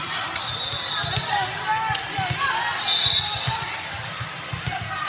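Thuds of balls bouncing on a hardwood gym floor under a steady babble of many voices in a large hall, with two short high-pitched tones, one about a second in and one around three seconds.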